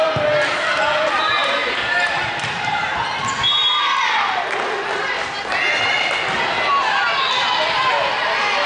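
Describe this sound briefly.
Volleyball play in a gymnasium: the ball being struck and bouncing, the hits echoing around the large hall, with players calling and people talking throughout.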